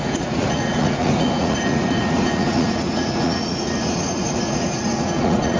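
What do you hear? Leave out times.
Diesel passenger train passing close by.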